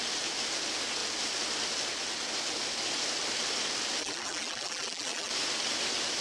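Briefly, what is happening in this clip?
Heavy rain hitting a roof: a steady, dense hiss with no single drops standing out and no let-up.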